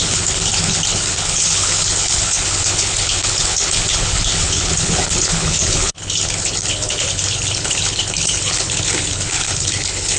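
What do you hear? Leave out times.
Battered chicken strips deep-frying in hot oil in a steel wok: a steady sizzle full of fine crackling.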